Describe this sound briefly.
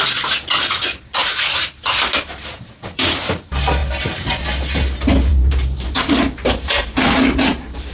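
Tiling work.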